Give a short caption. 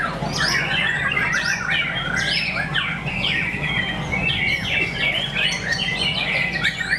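White-rumped shama (murai batu) singing a long, unbroken run of fast, varied whistles, chirps and trills, over a steady low hum.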